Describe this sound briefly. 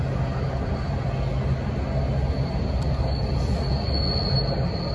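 Freight train cars rolling past with a steady low rumble.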